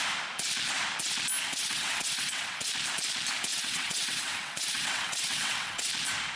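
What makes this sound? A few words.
rifle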